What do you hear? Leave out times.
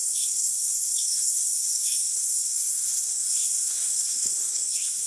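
A steady, high-pitched insect drone, with scattered short chirps over it.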